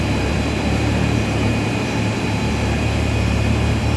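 Industrial BOPP film-on-woven-fabric processing line running steadily at production speed: a continuous machine noise with a constant low hum and a couple of faint steady high whines.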